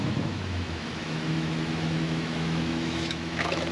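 An engine running steadily with a low hum over a background hiss, its tone shifting about a second in.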